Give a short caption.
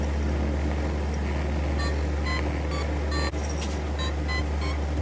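Smartphone dial-pad key tones, about a dozen short beeps at irregular spacing, as digits are tapped in on the phones' keypads during a connected call.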